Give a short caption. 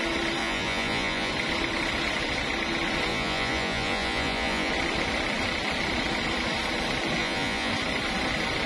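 Sawmill band saw running steadily as it rips a board from a teak log, the blade and its drive giving a steady whine over the cutting noise.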